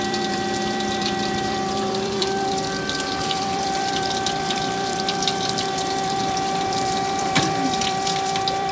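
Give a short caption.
DoAll horizontal band saw running, a steady hum of several held tones over a crackling hiss.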